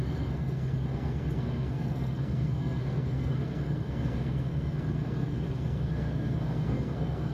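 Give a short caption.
Steady low drone of a DR1A diesel multiple unit's diesel engine running at speed, with the rumble of the wheels on the rails, heard from inside the carriage.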